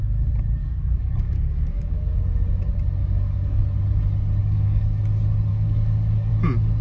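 A 1981 DeLorean DMC-12's rear-mounted PRV V6 running while the car is driven, heard from inside the cabin as a steady low rumble of engine and road noise.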